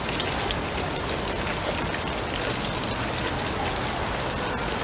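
Pot of sauce simmering on a gas grill burner: a faint, even hiss with light pattering bubbles.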